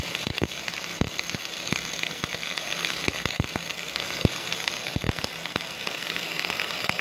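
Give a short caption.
Wire-feed welding arc burning steadily: a continuous crackling sizzle broken by frequent sharp pops as spatter flies from the weld.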